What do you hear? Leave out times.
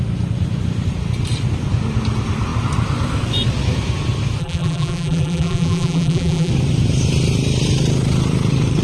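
Engines of a line of motorcycles and a vehicle passing along a road one after another.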